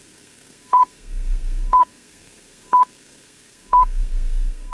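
Quiz countdown timer beeping: five short beeps of one steady pitch, one a second, counting down the answer time.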